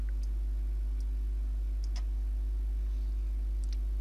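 Steady low electrical hum, like mains hum on the recording, with a few faint, scattered short clicks.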